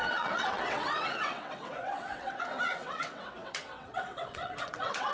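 Comedy club audience laughing at a punchline: loudest at first, dying down through the middle, then picking up again near the end with a few claps.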